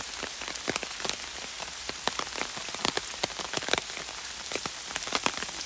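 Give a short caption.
Heavy rain drumming on an umbrella: a steady wash of rain with many sharp, close drop strikes on the canopy.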